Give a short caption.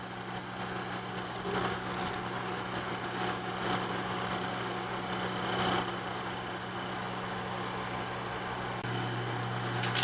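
Duxtop induction cooktop running with a steady fan hum and a faint high electrical whine, while chopped onions sizzle in oil in a frying pan.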